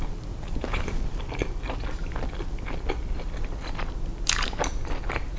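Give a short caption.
Close crunching and chewing of a toasted grilled cheese sandwich filled with mac and cheese, starting with a bite into the crisp toasted bread.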